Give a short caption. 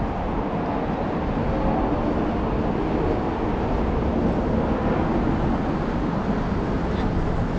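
Steady rushing noise of a moving bicycle ride, with wind on the microphone and a hum of road traffic.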